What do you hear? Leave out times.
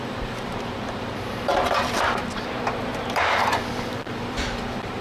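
Scrapes and clatters of a plastic scraper and an aluminium half pan as a frozen block of macaroni and cheese is pried loose and lifted out.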